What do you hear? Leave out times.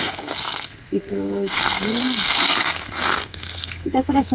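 Batter sizzling on a hot domed iron griddle over a wood fire as it is spread thin.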